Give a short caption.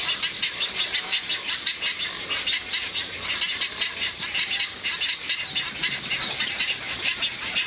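A high-pitched chorus of calling animals, a dense, fast, steady pulsing.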